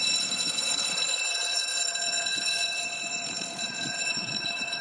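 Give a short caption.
Level crossing's electric alarm bell ringing continuously in one steady clang, warning road users that a train is due and the barriers are coming down.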